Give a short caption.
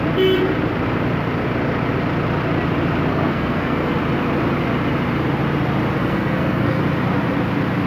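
Steady rain falling on wet paving, with a city bus's engine running as the bus pulls slowly past.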